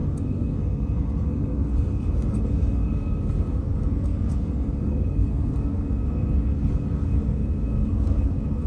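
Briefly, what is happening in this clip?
Airbus A320-214's CFM56-5B turbofan engines spooling up to takeoff thrust, heard from inside the cabin over the wing.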